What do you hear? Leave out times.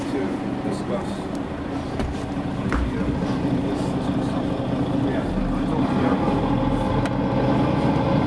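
City bus running along a street, heard from inside.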